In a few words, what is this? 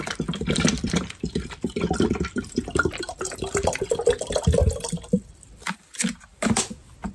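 pouring water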